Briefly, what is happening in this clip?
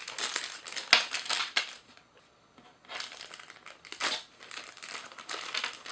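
Crinkling of a clear plastic bag being handled and shaken as small plastic toy parts are tipped out of it. It comes in several bursts with short quiet pauses, with light ticks of the parts between them.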